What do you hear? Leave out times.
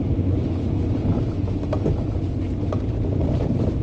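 ATV engine running steadily at low speed over a rough trail, with frequent knocks and rattles as the machine jolts over bumps.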